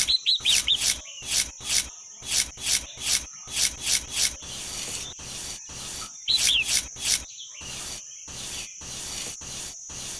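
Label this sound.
trowel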